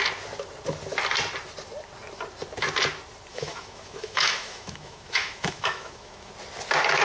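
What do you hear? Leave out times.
Small plastic toy stamps being set into the slots of a plastic stamp-set case: irregular clicks and light knocks of plastic on plastic, with no steady rhythm.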